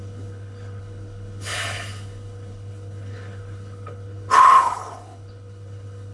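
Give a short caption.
A man's forceful breaths while sitting in 0.5 °C ice water.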